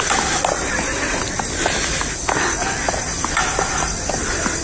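A steady high-pitched chorus of insects, with irregular footsteps and small clicks on a dirt path; the sharpest click comes a little past halfway.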